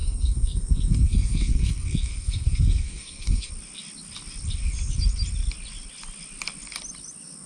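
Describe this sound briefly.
Frogs calling in the background as faint scattered clicks, with a steady insect drone.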